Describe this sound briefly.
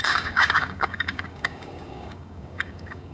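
Metal parts of a 4L60E transmission servo clicking and clinking together in the hands as the piston, cover and apply pin are fitted.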